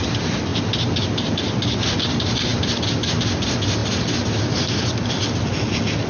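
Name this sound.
paintbrush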